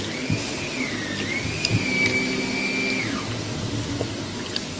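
A thin, steady mechanical whine from an electric motor, wavering a little in pitch, then falling and stopping about three seconds in.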